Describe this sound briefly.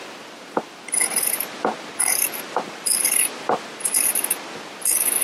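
Scissors snipping through embroidery fabric.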